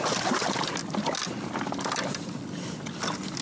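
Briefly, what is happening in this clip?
Irregular knocks, rubbing and light splashing of water while a freshly landed northern pike is handled.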